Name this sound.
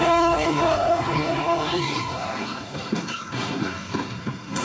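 train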